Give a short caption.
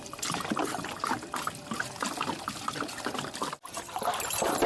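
Metal clinks and knocks against a large aluminium cooking pot as a whole goat carcass is handled in it with a cleaver.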